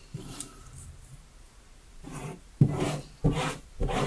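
Hands rubbing and sweeping a static-cling whiteboard sheet flat against a wall: faint scraping at first, then a run of quick, louder strokes from about two seconds in.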